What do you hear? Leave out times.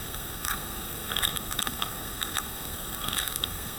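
Sharp clicks and knocks picked up underwater, about six separate ones.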